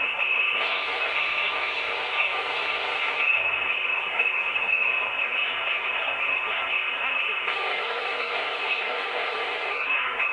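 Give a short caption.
Sound decoders in model Reading Fairbanks-Morse Trainmaster diesels play a running diesel engine through small speakers. Over it come two long horn blasts.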